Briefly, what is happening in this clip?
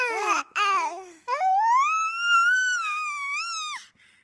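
A baby vocalizing: a string of high, wavering babbles.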